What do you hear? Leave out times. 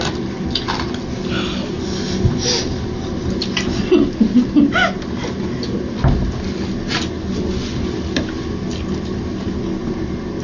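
Close-up eating sounds of people eating with their hands: chewing, lip smacks and small clicks and rustles from fingers in rice on a plastic sheet, scattered over a steady low background hum.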